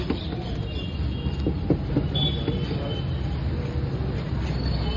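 Busy street-food-stall background noise: a steady low rumble with scattered short clicks and knocks, and faint high squeaky tones now and then.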